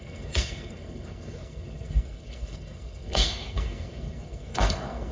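Axe chopping into a log to split firewood: three sharp strikes a second or more apart, the first about half a second in, with a softer thud between the first two.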